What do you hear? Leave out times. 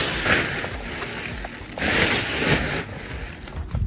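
Clear plastic packaging sheet rustling and crinkling, in two loud stretches.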